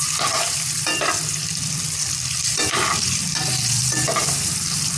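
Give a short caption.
Boiled eggs sizzling as they fry in hot oil in a nonstick pan, with a utensil scraping and clicking against the pan as they are turned.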